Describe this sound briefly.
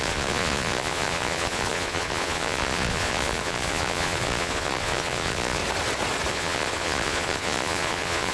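Steady heavy rain, a dense, even patter of drops on leaves.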